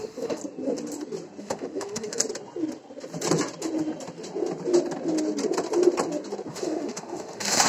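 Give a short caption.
Domestic pigeons cooing repeatedly in a small coop, low and throaty.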